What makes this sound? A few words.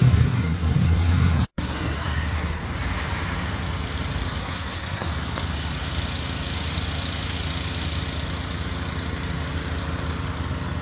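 engine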